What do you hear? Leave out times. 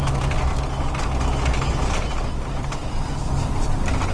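A 2000 Chevrolet Silverado's 4.8-litre V8 with a 3-inch exhaust running steadily while driving, heard from inside the cab with road noise.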